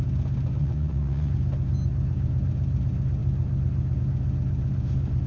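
Rally car engine idling steadily, heard from inside the cabin.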